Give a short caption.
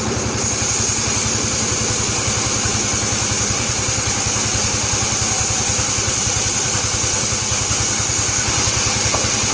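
Sawmill band saw running steadily.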